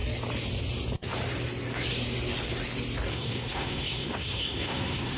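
Outdoor rural ambience: a steady high hiss with faint rustling, broken by a split-second dropout about a second in, and a bird chirping near the end.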